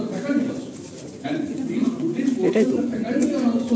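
A man's voice speaking into a podium microphone, carried over the hall's loudspeakers.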